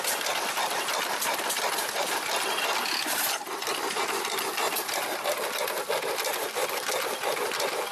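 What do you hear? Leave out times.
Vintage Waterloo Boy stationary engine running, with a steady rapid mechanical clatter.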